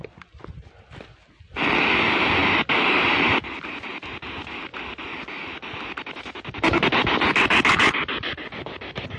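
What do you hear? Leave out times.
P-SB7 spirit box sweeping through radio frequencies: a rapid, choppy stream of static and clipped radio-voice fragments, with louder stretches.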